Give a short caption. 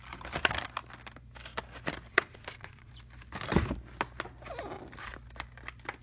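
A cardboard-backed plastic blister pack of shower curtain hooks being torn and peeled open by hand: irregular crinkling of the plastic and tearing of the card.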